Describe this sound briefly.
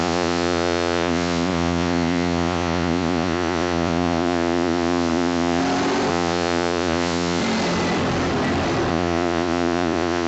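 Late model race car's V8 engine, heard loud from inside the cockpit, running hard at racing speed.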